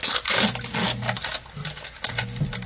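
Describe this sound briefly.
Panini Prizm Draft Picks trading-card pack being torn open and handled.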